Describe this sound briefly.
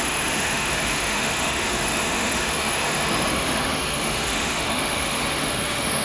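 Steady machinery noise from an electric aluminum melting furnace running under test, with no clear tone, as its power is turned up on the control knob.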